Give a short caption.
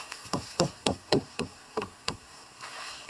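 Hand woodworking on pine boards.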